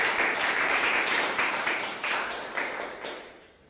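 Audience applauding, many hands clapping together, dying away about three seconds in.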